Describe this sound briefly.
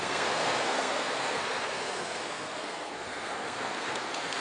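Sea waves washing against a rocky shore: a steady rushing that swells and eases a couple of times, with wind buffeting the microphone.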